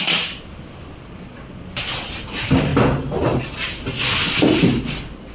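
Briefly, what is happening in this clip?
A plastic sticker film being peeled off an LED TV screen: a run of ripping, crackling bursts.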